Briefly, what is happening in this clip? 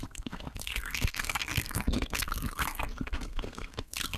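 Close-miked chewing and biting of olbangae-muk, a chewy Korean jelly made from wild water chestnut starch, with sticky mouth clicks. The chewing comes in three bouts.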